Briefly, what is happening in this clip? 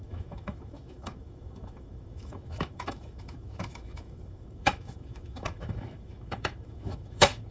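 Scattered light clicks and taps of parts of a 1970s Tonka toy dump truck being handled and fitted, grille and wheels.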